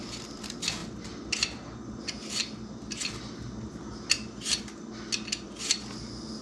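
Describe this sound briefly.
Handheld vegetable peeler scraping the skin off a potato in short, irregular strokes, over a low steady hum.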